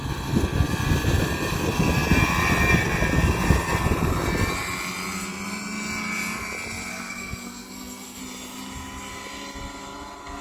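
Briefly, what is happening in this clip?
Ski-Doo Grand Touring snowmobile engine running as it drives across the snow.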